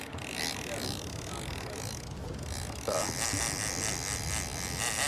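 Big-game reel's drag buzzing with a wavering pitch as a hooked bluefin tuna runs and takes line, starting about two and a half seconds in and growing louder toward the end, over wind and sea noise.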